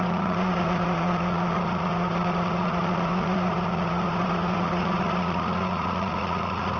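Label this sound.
vehicle engine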